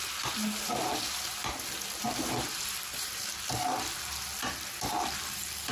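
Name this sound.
frying pasta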